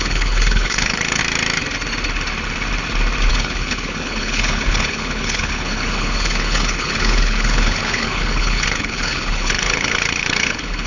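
Small go-kart engine running as the kart rolls slowly off, heard from the driver's helmet, with a couple of louder surges about half a second in and again near the end.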